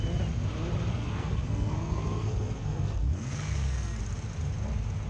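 The BMW E30's engine and the engines of the drift cars just ahead revving unevenly, several pitches rising and falling over a heavy low rumble, as the cars roll slowly in a queue.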